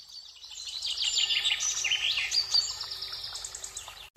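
Small birds chirping and trilling, several rapid high-pitched songs overlapping. The sound cuts out for a moment near the end.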